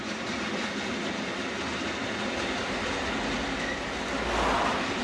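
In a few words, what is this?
train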